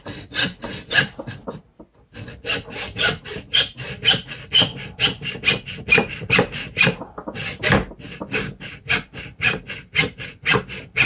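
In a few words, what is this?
hand saw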